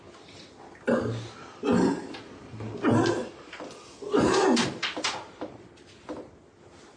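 A person coughing and clearing their throat, four times in a row, the last one longer.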